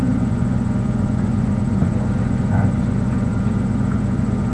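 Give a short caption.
A steady low hum.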